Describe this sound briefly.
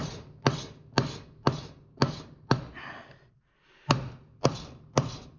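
Hammer blows on a steel drift rod, driving a worn drum bearing out of an 8.5 kg Haier washing machine's plastic rear tub.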